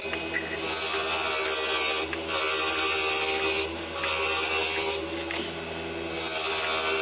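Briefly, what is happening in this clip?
A wood lathe starts up and runs with a steady motor hum while a gouge cuts the spinning English walnut blank.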